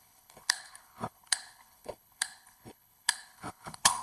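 Trigger of a two-part fixing-foam dispensing gun squeezed five times, a sharp click a little under once a second, each with a short fading tail; the last click is the loudest.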